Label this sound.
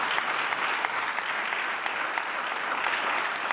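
applause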